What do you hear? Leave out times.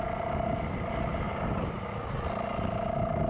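Yamaha dirt bike engine running under way on a dirt trail.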